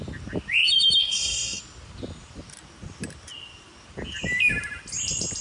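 Birds chirping outdoors: a rising call about half a second in, the loudest sound here, and another run of chirps near the end. Underneath are soft low knocks from a screwdriver and hands working a metal bicycle bell's clamp.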